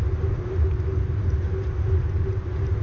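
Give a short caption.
Wind rumbling on a bike-mounted camera's microphone as a mountain bike rolls on asphalt in a pack, with a steady hum from knobby tyres on the pavement.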